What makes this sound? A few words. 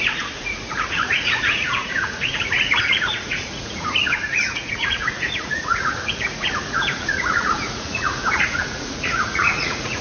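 bird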